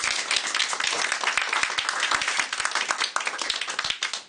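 A small audience applauding: dense hand clapping that thins to a few scattered claps near the end and stops.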